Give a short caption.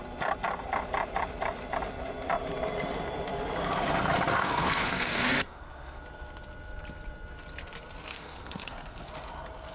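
Vanquish VS4-10 radio-controlled scale crawler working over sand and rock, its small electric motor and gear drive whining with rapid crunching and clicking from the tyres and drivetrain.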